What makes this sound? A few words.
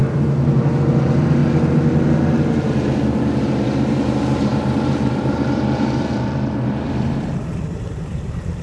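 speedboat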